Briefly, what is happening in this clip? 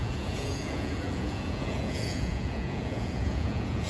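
Double-stack intermodal freight cars rolling past close by with a steady, loud rumble of steel wheels on rail. Several short high wheel squeals flash over it.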